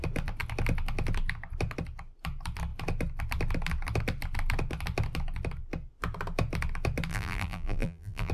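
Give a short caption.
Typing on a CIY68 mechanical keyboard fitted with LEOBOG Juggle v2 tactile switches, factory-lubed with POM housings: a fast, dense run of keystroke clicks.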